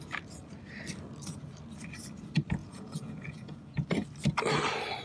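Scattered small clicks and taps, with a short rustle near the end, as fingers work a plastic license plate light housing and its clip in the bumper recess.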